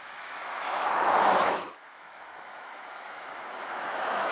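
Porsche Taycan electric car driving past on a wet, slushy road: mostly tyre hiss and spray, rising to a loud peak and cut off sharply about two seconds in, then a second pass building up near the end.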